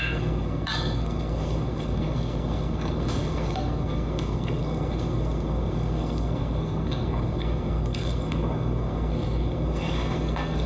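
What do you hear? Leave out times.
Wooden spoon knocking and scraping against a glass bowl, each knock ringing briefly.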